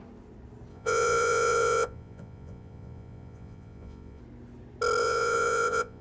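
Ringback tone of an unanswered phone call, played through a phone's speakerphone: two one-second pulses of a steady, buzzy tone, four seconds apart.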